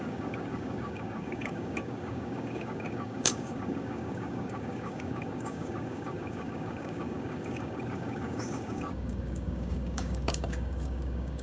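Small clicks and scrapes of a hand tool working the ends of electrical wires straight, with one sharper click about three and a half seconds in and a few more clicks near the end, over a steady low hum that deepens about nine and a half seconds in.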